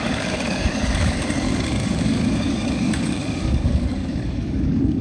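Electric motor of a remote-control car whining as the car drives off, several tones gliding in pitch and fading out about three and a half seconds in. A steady low rumble runs underneath.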